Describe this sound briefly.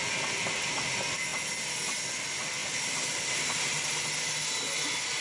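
Sawmill saw running and cutting through a timber plank fed along its table by hand, making a loud, steady hiss.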